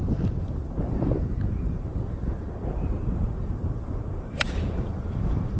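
Wind buffeting the microphone throughout, with a single sharp click of a golf club striking the ball near the end.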